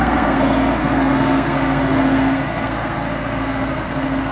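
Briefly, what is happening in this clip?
MTZ-82.1 tractor's four-cylinder diesel engine running under load as it pulls a tillage implement through the soil.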